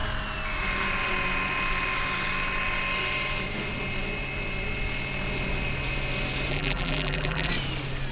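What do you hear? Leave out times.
Goblin Kraken electric RC helicopter's motor and rotor whine, holding a steady pitch for much of the time.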